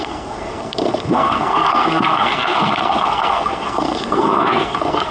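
Swimming-pool water splashing and sloshing as swimmers move through it close by. It gets much louder about a second in and keeps coming in irregular surges.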